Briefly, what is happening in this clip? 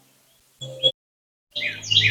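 A bird singing faintly.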